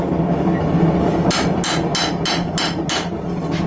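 Hand hammer striking red-hot 5160 leaf spring steel on an anvil: about seven sharp blows, roughly three a second, beginning about one and a half seconds in.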